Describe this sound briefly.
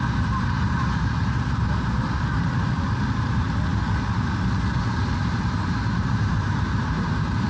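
Steady aircraft engine noise on an airport apron: an unbroken low rumble with a steady whine higher up.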